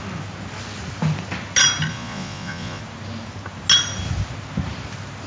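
Two sharp clinks of kitchenware, about two seconds apart, each ringing briefly with a metallic or glassy tone.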